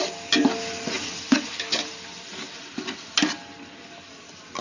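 Metal ladle scraping and clinking against a large metal pot while stirring chopped tomatoes frying in oil, over a steady sizzle. The strokes come about twice a second at first and grow sparser later.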